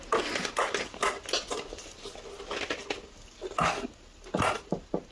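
Screwdriver turning a loose screw tight in an electric scooter's deck: scattered small metal clicks and scrapes, with a few sharper knocks about four to five seconds in.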